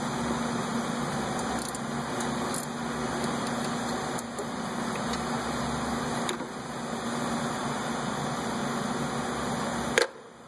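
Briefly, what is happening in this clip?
Steady hum with a faint hiss, over which hand tools give a few scattered light clicks and knocks on metal while the alternator adjusting bolt is tightened.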